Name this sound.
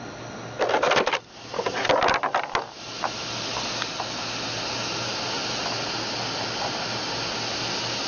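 cooling fan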